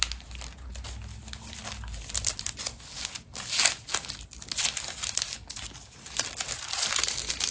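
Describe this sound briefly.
Clear plastic bags crinkling as bagged cloth face masks are picked up and handled, an uneven run of crackles throughout.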